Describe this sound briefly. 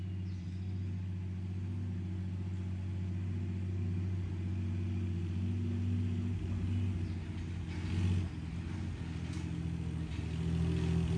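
Ford 4.9-litre straight-six engine of a 1950 Grumman Olsen curbside van pulling about 5,000 lb on a trailer, growing steadily louder as it approaches.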